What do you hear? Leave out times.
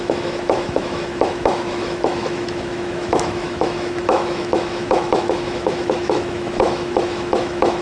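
A pen stylus tapping and clicking on a tablet's writing surface during handwriting.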